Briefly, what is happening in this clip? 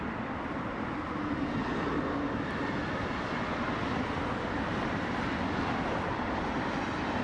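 Continuous road traffic noise.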